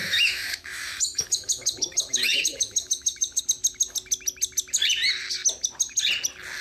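Hand-fed lutino cockatiel chick giving rapid, rhythmic begging chirps, about six a second, while it takes formula from a syringe, with a few short falling chirps in between.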